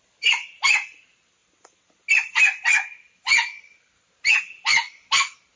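A dog barking loudly: nine short, sharp barks in three quick bursts of two, four and three.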